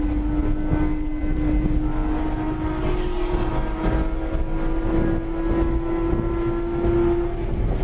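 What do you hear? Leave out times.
Porsche 981 Cayman's 2.7-litre flat-six, fitted with an IPD intake plenum and Soul Performance cat-back exhaust, heard from inside the cabin at track speed.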